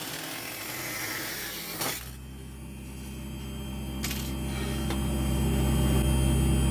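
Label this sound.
table saw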